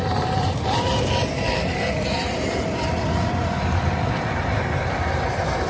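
Electric motors and gearboxes of 1/10-scale RC rock crawlers whining as they drive over rocks, steady, with a faint wavering pitch.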